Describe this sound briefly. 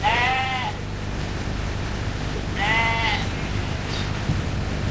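Sheep bleating.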